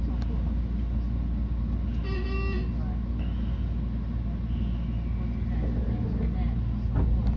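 Steady low rumble and hum of a Meitetsu 3100 series electric train just after its doors have closed, with a brief toot-like tone about two and a half seconds in.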